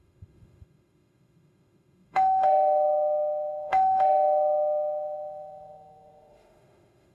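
Two-tone doorbell chime rung twice: a high tone then a lower one (ding-dong), repeated about a second and a half later, the second ding-dong ringing out and fading slowly.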